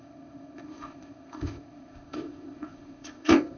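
A few light clicks and knocks, then one loud clunk about three and a half seconds in as the Record Power BS250 bandsaw's upper wheel cover door is shut.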